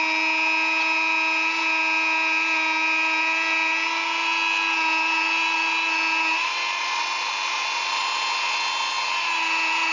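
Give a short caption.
Dremel rotary tool running with a steady high whine, its felt polishing pad and metal polishing paste spinning inside a brake master cylinder bore to polish out built-up crud. Its pitch steps slightly up and down several times.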